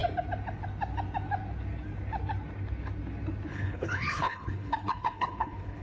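Person laughing in quick, rhythmic bursts, then a high rising and falling cry about four seconds in and a run of rapid, higher-pitched laughs just after.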